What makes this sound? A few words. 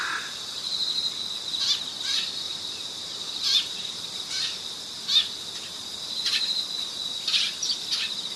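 birds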